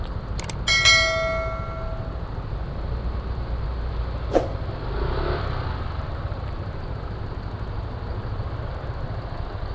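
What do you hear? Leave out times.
Steady low rumble of a motor scooter ride in traffic.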